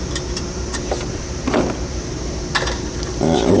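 A few faint, scattered light metal clicks as a small nut is threaded by hand onto a circuit breaker's terminal stud and a nut driver is set over it.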